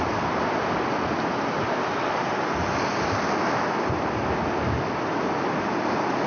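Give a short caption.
Stormy sea surf breaking on a sandy beach: a steady wash of waves, with louder hissing surges now and then. Wind buffets the microphone in a few brief low thumps.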